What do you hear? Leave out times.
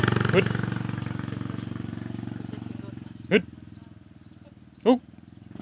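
A motor vehicle, likely a motorcycle, passes by.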